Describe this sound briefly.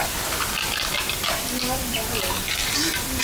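A paintbrush dabbing and scratching on painted fabric.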